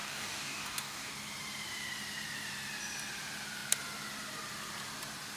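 Steady low hum of running machinery, with a high whine that slowly falls in pitch and two sharp clicks, the louder one about three and a half seconds in.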